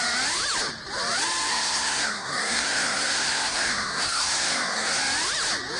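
GEPRC CineLog 35 cinewhoop's brushless motors and ducted propellers whining, the pitch rising and falling with throttle. Four times the whine briefly drops away as the throttle is cut for flips and rolls.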